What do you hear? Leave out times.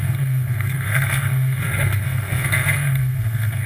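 Rally car engine running hard under load, heard from inside the cabin.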